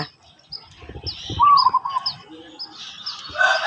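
Small birds chirping, short high chirps about twice a second, with a rooster starting to crow near the end.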